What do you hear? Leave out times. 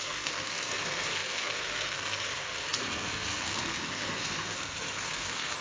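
Chicken spring roll deep-frying in hot oil in a cast iron pan.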